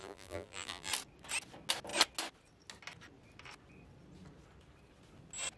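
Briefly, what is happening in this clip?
Sharp metal clicks and scrapes as a water pump and its bolts are handled and fitted to a diesel engine's front cover.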